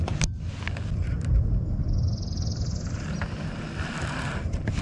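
Handling of a Lew's baitcasting reel: one sharp, loud click about half a second in, then a few faint clicks. A short high, buzzy hiss comes and goes around two to three seconds in.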